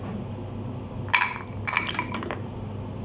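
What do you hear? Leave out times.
Scattered clinks and knocks of ceramic bowls and dry ingredients against an electric pressure cooker's inner pot as the ingredients are tipped into its water, about eight separate sharp sounds, over a low steady hum.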